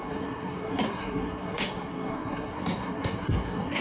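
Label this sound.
hand movements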